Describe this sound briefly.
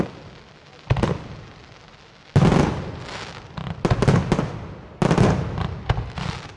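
Fireworks display.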